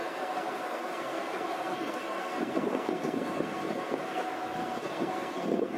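Passenger coaches of an arriving express train rolling slowly along the platform track, wheels rattling and clanking over the rail joints, over a steady high-pitched whine.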